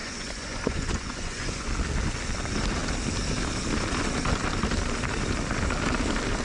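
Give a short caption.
Wind rushing and buffeting over the microphone, mixed with mountain-bike tyres rolling on a dirt and shale singletrack and the rattle of the bike, as the rider descends.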